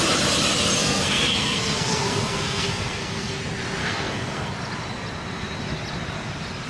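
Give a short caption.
Twin-turbofan business jet (Cessna CitationJet CJ2) rolling out after landing and taxiing.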